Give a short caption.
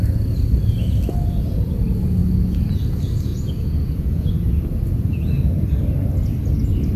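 Outdoor ambience.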